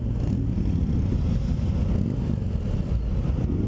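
A 2020 Harley-Davidson Road King Special's Milwaukee-Eight 114 V-twin idling steadily with the bike standing still, a low, even engine sound.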